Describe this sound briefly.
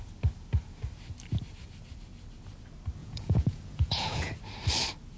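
A person crying in an embrace.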